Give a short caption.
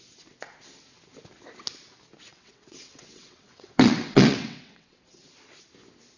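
Wrestling on training mats: bare feet shuffling and scuffing.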